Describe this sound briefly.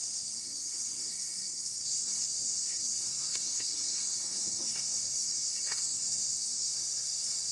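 Steady high-pitched insect chorus drones without a break.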